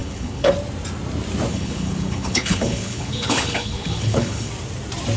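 Metal spatula scraping and clacking on a large flat griddle as rava dosa batter is worked, several sharp strokes about a second apart, one with a brief high metallic ring about three seconds in, over a steady background rush.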